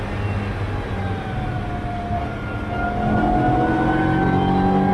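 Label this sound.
car engine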